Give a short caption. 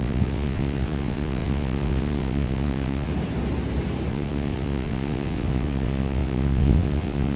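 Wind buffeting the microphone in uneven gusts over the steady wash of Pacific surf breaking on the beach.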